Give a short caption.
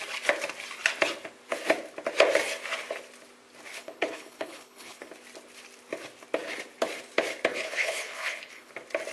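A metal fork beating a thick dough of egg and powdered milk in a plastic bowl: quick, continuous clicking and scraping of the fork against the bowl, with a few short pauses.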